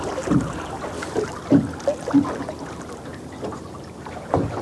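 Water lapping and slapping against a small boat's hull in irregular soft knocks, with light wind on the microphone.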